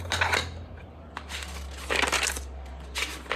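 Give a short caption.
A crayon clicking against the metal spiral binding of a wooden replica notebook.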